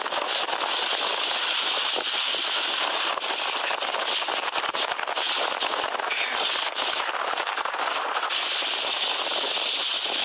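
Skis sliding and scraping over groomed snow on a downhill run: a loud, continuous gritty hiss full of crackles.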